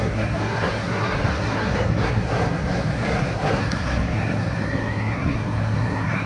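Fire engine's diesel running steadily, driving its pump to feed the hose lines, under a steady hiss of water and steam. Short, faint rising chirps repeat over it.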